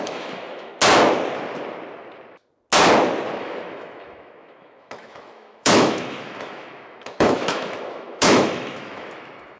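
Gunshots from a suppressor-fitted gun, about six or seven spaced shots, each a sharp crack that trails off over a second or so. They are still plainly loud despite the suppressor.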